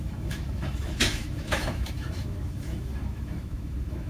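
A few soft knocks and rustles, about three within two seconds, as someone settles onto a bed and handles things on it, over a steady low room hum.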